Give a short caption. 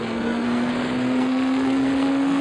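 Suzuki Bandit 600 inline-four engine pulling steadily under acceleration while riding, its pitch climbing slowly.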